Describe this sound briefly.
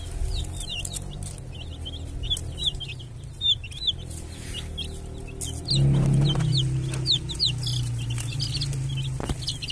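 Chicks peeping: many short, high chirps overlapping in a steady chatter.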